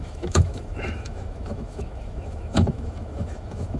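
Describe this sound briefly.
Irregular light clicks and taps of a hand tool and fingers working at the screws of the plastic dashboard trim.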